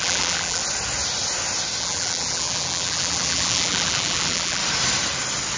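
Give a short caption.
Fine water spray from a watering nozzle, hissing steadily as the mist is played over young pomelo plants.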